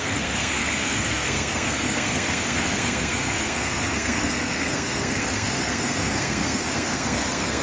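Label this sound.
waterfall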